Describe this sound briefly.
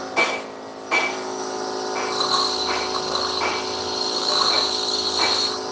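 Bench grinder running with a steady motor hum while a high-speed steel lathe tool bit is pressed against the grinding wheel to sharpen its cutting edge.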